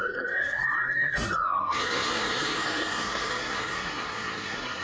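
A siren wailing, its pitch rising and then falling, cut off sharply about two seconds in by a steady hiss.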